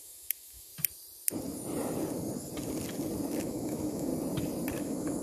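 Portable camping gas stove being lit: a few sharp clicks, then the burner catches about a second in and burns with a steady rushing hiss.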